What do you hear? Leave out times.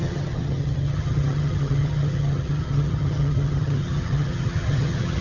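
Motor vehicle engine droning steadily with road and wind noise as it drives.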